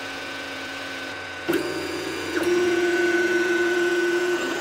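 Anycubic i3 Mega 3D printer running, its fans and stepper motors whining: a steady high tone throughout, two short clicks, then about two seconds of a lower, steady stepper-motor whine as the print head moves.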